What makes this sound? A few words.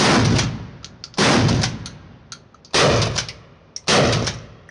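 shotgun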